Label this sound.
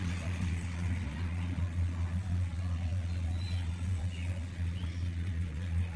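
car engine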